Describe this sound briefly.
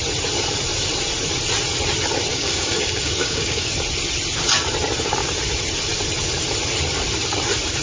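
Kitchen tap water running into a stainless steel sink to rinse blanched greens, with a few sharp metal clinks.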